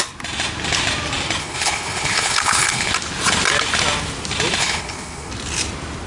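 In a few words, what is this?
airsoft rifle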